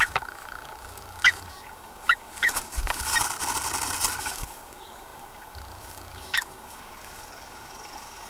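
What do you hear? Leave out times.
Bluebird entering a nest box.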